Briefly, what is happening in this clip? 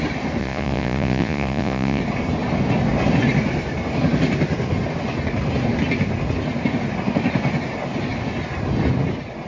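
A WAP-7 electric locomotive hauling an express of LHB coaches approaches at speed with a steady whine that grows louder.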